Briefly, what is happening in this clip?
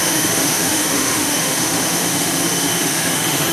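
Aircraft turbine engine running steadily on the apron.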